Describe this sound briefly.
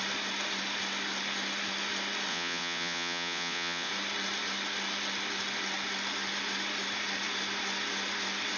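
Oster countertop blender running steadily, puréeing a liquid mix of boiled peanuts, shallots and garlic into a smooth sauce: a loud, unchanging motor whine over a dense churning hiss.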